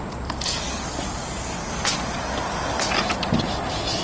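Workers handling and stepping on rigid foam roof insulation boards: scattered scuffs and light clicks, the sharpest a brief hissing scrape about three-quarters of a second in.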